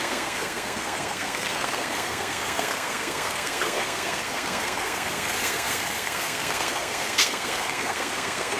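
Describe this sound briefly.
Steady rush of flowing stream water.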